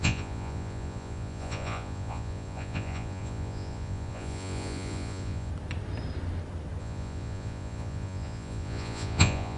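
Light metallic clicks and taps of thin steel strips against a stack of brass and copper sheets and the metal jig holding them as the layers are squared up, with two sharper clicks, one just after the start and one just before the end, over a low steady hum.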